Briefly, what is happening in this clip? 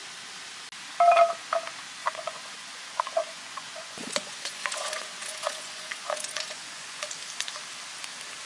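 Beef sizzling on a hot camping grill.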